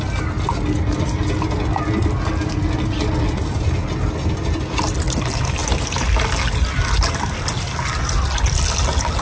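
Milk poured from a clay bowl into a steel saucepan of tea, a steady splashing pour that starts about four and a half seconds in and runs until near the end.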